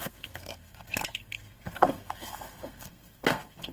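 Stiff plastic blister pack and cardboard backing of a Hot Wheels card crackling and crinkling in the hands, a series of short irregular crackles, as the die-cast car is worked out of the package.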